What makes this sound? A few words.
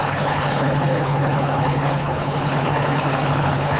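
vehicle engine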